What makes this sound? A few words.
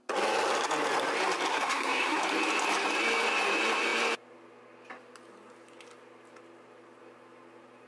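blender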